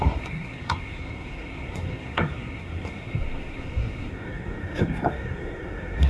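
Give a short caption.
Fish cakes and mushrooms scraped from small bowls into a pot of broth: a string of light clinks of a utensil against bowl and pot, with soft plops.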